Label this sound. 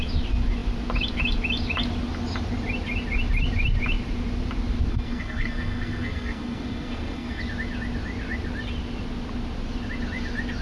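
bird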